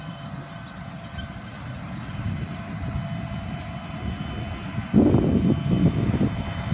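CLAAS Xerion 4500 tractor pulling a Bourgault air drill and seeder, its engine running steadily with a faint whine. About five seconds in, wind buffets the microphone loudly and irregularly.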